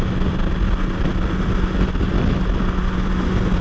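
Wind rush on the microphone at freeway speed, over the steady drone of a BMW S1000XR's inline-four engine cruising.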